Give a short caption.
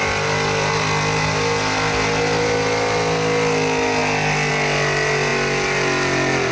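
Small-block gas V8 of a square-body Chevy pulling truck at high revs under full load, dragging a weight-transfer sled. The engine holds a steady high note.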